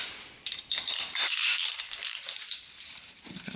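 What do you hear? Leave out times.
Socket wrench on an extension bar working the valve-cover bolts on a Yamaha XT500's cylinder head: irregular metallic clicks and light clinks as the bolts are loosened.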